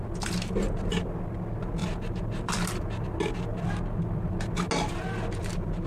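Metal ladle knocking and scraping inside a pressure cooker pot as cooking water is scooped out from boiled peas. A few light clinks, with the sharpest about five seconds in.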